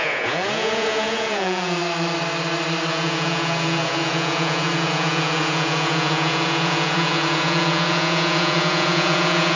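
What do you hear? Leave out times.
Stihl MS 400 C two-stroke chainsaw at full throttle, cutting through a large log.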